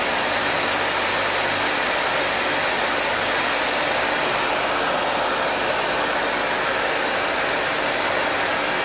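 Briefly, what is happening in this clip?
Francis turbine test rig running steadily at about 1000 RPM, its supply pump and turbine making a continuous noisy machine hum with a few faint steady tones.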